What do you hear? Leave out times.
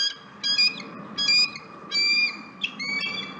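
Bald eagle calling.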